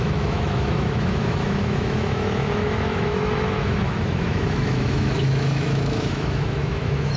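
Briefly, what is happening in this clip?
Continuous road traffic on a city street: cars and motorbikes passing, with engine and tyre noise making up a steady low rumble.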